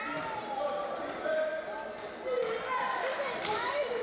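Spectators talking among themselves in a gymnasium, with a basketball being dribbled on the hardwood court during play.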